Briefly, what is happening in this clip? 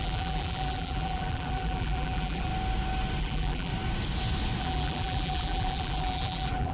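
Diesel locomotive running past at low speed, a steady rumble, with a steady high tone held throughout and a few sharp clicks scattered through.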